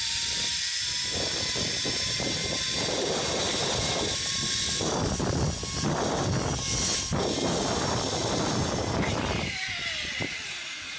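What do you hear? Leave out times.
Zipline trolley pulleys running down a steel cable: a whine that rises in pitch as the rider picks up speed, under loud wind rushing over the microphone.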